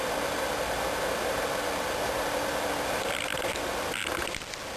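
Steady low background hiss and hum. About three and a half seconds in comes a short cluster of clicks and scraping rustles, likely the camera being handled or nudged.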